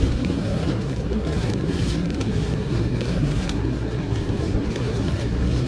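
Steady road and rain noise inside a moving car in typhoon weather: tyres on the wet road and rain on the body, a low, even rumble with faint scattered ticks.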